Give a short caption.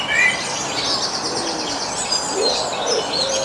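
Several small birds singing and calling over a steady background hiss.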